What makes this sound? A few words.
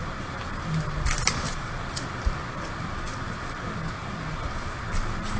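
plastic sleeve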